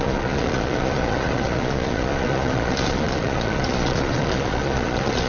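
Steady background machine noise, with brief crinkling of the plastic grow bag as the shiitake block is pulled out of it, a little past the middle and again near the end.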